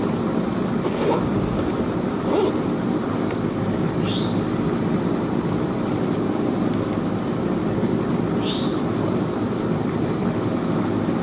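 Steady outdoor background rumble with a high insect drone. Near the start come two clicks of climbing gear being handled, about a second apart, the second louder. Later there are two short rising bird chirps a few seconds apart.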